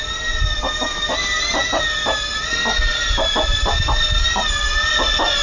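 iFlight Defender 16 sub-250 g cinewhoop's motors and 1.6-inch propellers whining in flight: a steady high whine of several tones that wavers slightly with throttle and grows louder as the drone comes closer. A chicken clucks in short notes over it.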